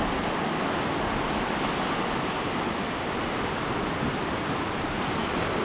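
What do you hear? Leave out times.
Waves breaking on a sand beach, with wind on the microphone.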